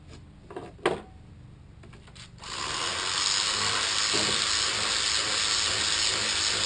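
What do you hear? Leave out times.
Electric fillet knife motor buzzing in separate runs as it cuts catfish fillets.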